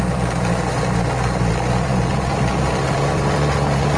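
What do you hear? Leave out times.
A POWERSMART 80V battery-powered dual-stage snowblower running under load as its auger and impeller chew through and throw wet, slushy snow.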